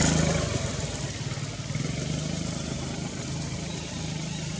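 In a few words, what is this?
vehicle engine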